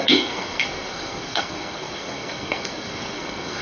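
A few sparse, light clicks and taps from hands handling a small ISP noise gate pedal and working its knob, over low steady hiss.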